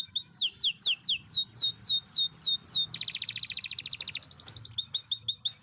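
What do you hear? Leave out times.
Domestic canary singing long phrases of rapid repeated trills, each fast high note falling in pitch.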